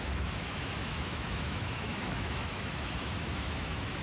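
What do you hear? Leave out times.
Forest ambience.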